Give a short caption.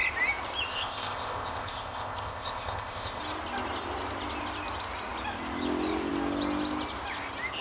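Wild small birds singing and chirping, many short calls scattered over a steady background hiss.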